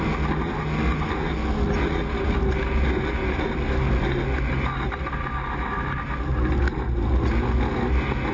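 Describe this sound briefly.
XY 1100R 4x4 buggy's engine running hard at race pace, heard from on board, its pitch rising and falling as the throttle opens and closes.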